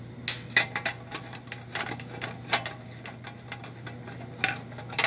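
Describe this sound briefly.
Screwdriver working out the screws that hold sheet-metal gas burners in their bracket: a series of sharp metal clicks and clinks.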